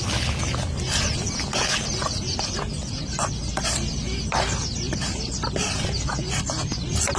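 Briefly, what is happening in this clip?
Egg curry sauce simmering in a pan, bubbling steadily.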